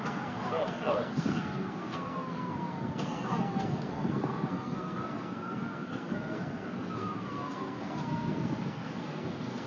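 An emergency-vehicle siren in a slow wail, its pitch falling, rising and falling again over several seconds, above a steady low background rumble.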